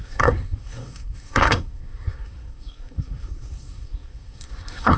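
Rough fieldstones being set one on another as a stone wall is rebuilt by hand: four sharp knocks of stone on stone, the loudest about one and a half seconds in and another near the end.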